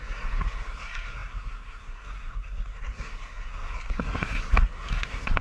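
Shallow surf washing and splashing over a camera held at the waterline, with a steady low rumble of water against the microphone. Sharper splashes come about four and a half seconds in.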